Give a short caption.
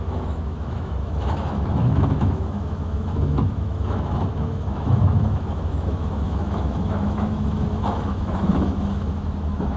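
Zoomlion and Caterpillar excavators' diesel engines running steadily under load as their buckets dig into a rocky bank. Frequent clanks and knocks of rock and broken concrete against the steel buckets.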